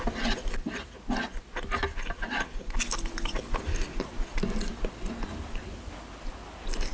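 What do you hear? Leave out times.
Close-miked eating of spicy ramen noodles.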